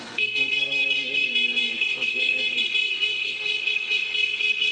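Electric horns on several Surron electric dirt bikes honking together in a long, steady blare. It starts suddenly about half a second in and echoes in a tunnel.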